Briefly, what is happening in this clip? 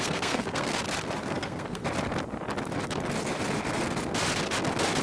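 Hurricane wind buffeting the microphone in loud, gusting rushes over the roar of storm waves breaking in the bay.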